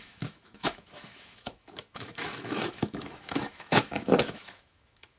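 Cardboard shipping box being opened and unpacked by hand: packing tape and paper tearing and crinkling, broken by several sharp knocks and thunks of cardboard against the table.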